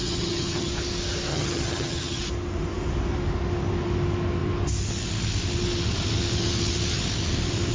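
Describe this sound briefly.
Gravity-feed paint spray gun hissing steadily as it lays paint onto a motorcycle fender, over a constant low hum and rumble.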